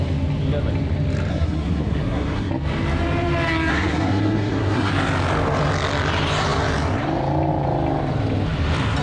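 Vehicle engine running at a steady low drone, with higher notes wavering up and down in pitch around the middle.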